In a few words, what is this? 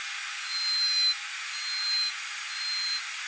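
power tool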